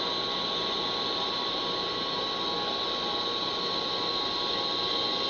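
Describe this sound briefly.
CNC lathe machining a small screw with coolant running.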